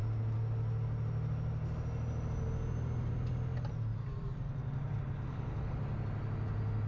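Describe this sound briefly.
Semi-truck diesel engine running under way, heard from inside the cab as a steady low drone.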